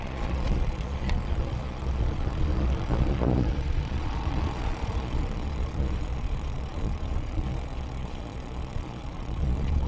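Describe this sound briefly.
Wind buffeting the camera microphone during a bicycle ride, a heavy uneven rumble.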